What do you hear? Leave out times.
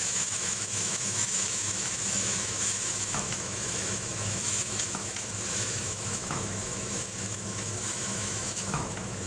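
Bean sprouts sizzling in hot oil in a non-stick wok while a wooden spatula stirs and tosses them, with small taps and scrapes of the spatula on the pan.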